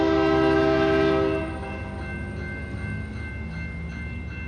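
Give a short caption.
Horn of an approaching Norfolk Southern freight locomotive.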